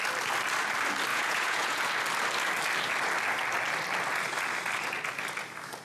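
Audience applauding, the clapping fading away about five and a half seconds in.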